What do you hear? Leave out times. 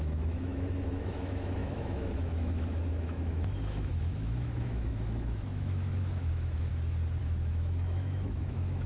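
Sherp all-terrain vehicle's four-cylinder diesel engine running under way, heard from inside the cab.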